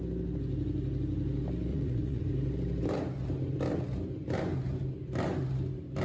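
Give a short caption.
Yamaha R7's 689 cc parallel-twin engine through an N1 Project full-system exhaust.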